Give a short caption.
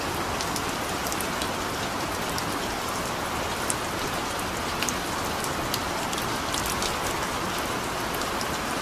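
Steady rain, an even hiss sprinkled with many small ticks of drops. It serves as the masking sound layer of a subliminal affirmation track.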